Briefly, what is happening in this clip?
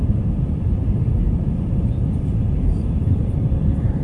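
Steady low rumble of the jet engines and airflow heard inside the cabin of an Airbus A320 climbing out after takeoff.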